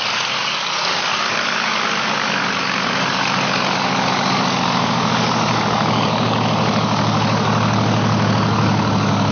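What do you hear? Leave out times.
PZL-104 Wilga tow plane's nine-cylinder radial engine running on the ground at low revs with the propeller turning.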